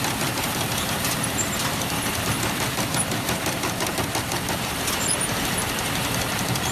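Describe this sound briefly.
Combine harvesters running while cutting wheat: steady engine and machinery noise.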